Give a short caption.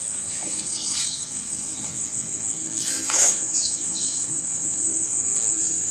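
Crickets trilling: a steady, high-pitched, finely pulsed trill.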